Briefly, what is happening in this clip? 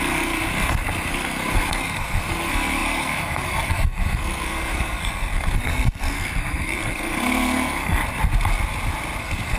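Dirt bike engine heard from a handlebar-mounted camera, rising and falling with the throttle while riding a rough trail, with sharp knocks and rattles from the bike hitting bumps.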